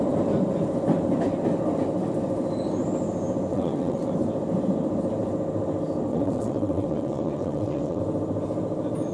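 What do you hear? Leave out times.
Inside a London Underground Circle Line carriage on the move: the steady rumble and rattle of the train running on the track.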